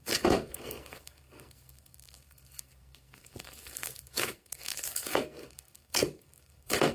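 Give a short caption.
Hands squeezing and mixing glossy slime with clay and foam beads in a glass bowl: a steady run of small crackles and squelching pops.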